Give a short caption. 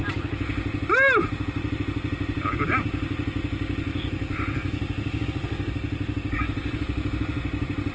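KTM 990 Adventure V-twin engine pulling hard in low gear up a steep rocky climb, its pitch rising and falling with the throttle.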